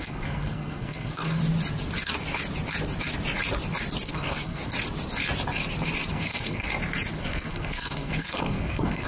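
A cat chewing cooked shrimp: quick, irregular crisp bites and mouth clicks, several each second, over a faint low hum.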